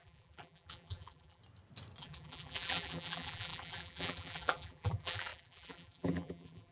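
Crinkling and tearing of wrapping, dense and crackly for about three and a half seconds starting a little past one and a half seconds in, with a couple of short soft knocks near the end.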